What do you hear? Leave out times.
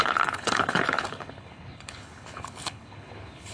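Lumps of charcoal knocking and clattering into a corrugated-cardboard tray.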